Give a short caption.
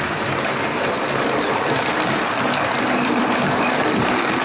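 HO-scale narrow-gauge BEMO model train running on its track.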